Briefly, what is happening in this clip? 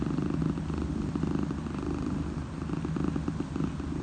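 Domestic cat purring close up.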